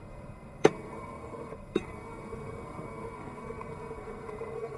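A JBC solder feeder's drive motor starts with a sharp click about half a second in, then whines steadily as its rollers push solder wire through the feed ferrule, with a second, smaller click about a second later. The wire is feeding through cleanly without jamming.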